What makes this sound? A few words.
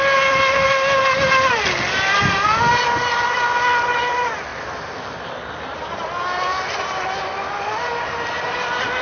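RC boat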